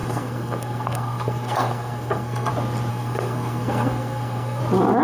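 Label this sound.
ball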